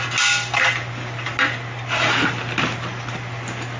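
Black Diamond Deploy 7 avalanche shovel, aluminium blade and shaft, handled and knocked together: a few sharp metallic clacks in the first second and a half. Then rustling with softer knocks as the shovel is pushed down into a backpack.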